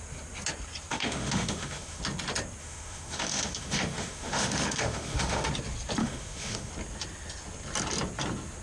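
Socket ratchet clicking in short runs as a J-hook nut is loosened on an aluminium truck toolbox, with scattered metal clinks.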